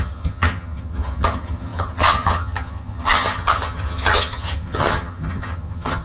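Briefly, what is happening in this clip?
Hands handling trading cards and card-pack wrappers in a plastic bin: irregular clicks, taps and rustles.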